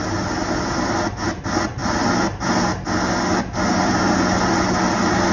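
Steady hiss and low hum of a videotape playing with no recorded sound. Several brief dropouts come between about one and a half and three and a half seconds in.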